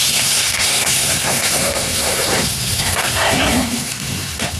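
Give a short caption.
Hot oil sizzling in a wok as small tangra fish fry.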